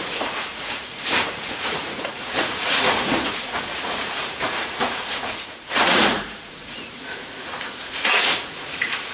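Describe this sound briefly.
Clothing rustling as a shirt is pulled off and handled.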